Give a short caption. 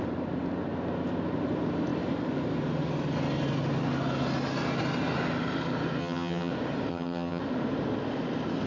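Mercedes-Benz W124 heard from inside the cabin while driving: a steady engine hum over tyre and road noise.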